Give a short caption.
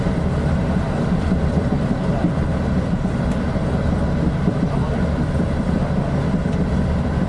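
Limited express train running at speed, heard from inside the passenger car: a steady rumble of wheels on rail.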